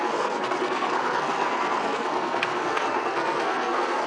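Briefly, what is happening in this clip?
Bamboo train (norry) running along the rails: a steady loud rattle and rumble of its wheels on the track, with a faint steady hum from its small engine underneath.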